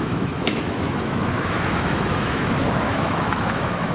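Steady roadside noise of traffic and wind on the microphone, with two short sharp clicks in the first second or so.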